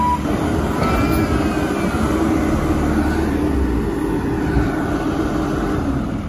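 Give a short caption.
Bobcat E55 mini excavator's travel alarm beeping at an even pace over its running diesel engine, with the tractor's engine running alongside.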